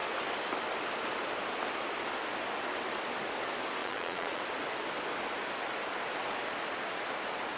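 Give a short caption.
Steady rush of white water from a mountain waterfall, an even hiss with no let-up, with many faint sharp ticks over it.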